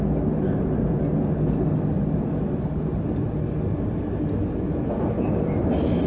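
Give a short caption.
Running sound inside a JR West 207 series electric train.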